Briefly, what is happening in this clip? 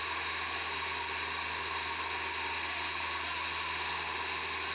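Motorboat engine running steadily while towing, under a constant rushing hiss of water and wind.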